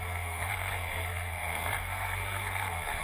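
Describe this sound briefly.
Yamaha YZ250F dirt bike's 250cc four-stroke single-cylinder engine under way on a trail.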